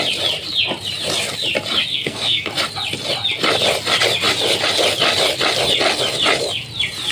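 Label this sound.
chicken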